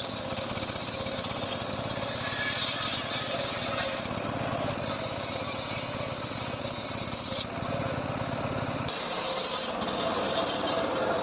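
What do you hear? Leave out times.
Homemade circular saw cutting johar (jowar) wood, the blade rasping steadily through the timber.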